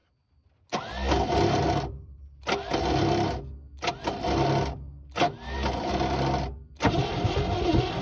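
Starter cranking the 1971 International truck's engine over without it firing, with a spark plug out and a compression gauge in its hole for a compression test. It cranks in four short spells with brief breaks, then steadily from about six and a half seconds in.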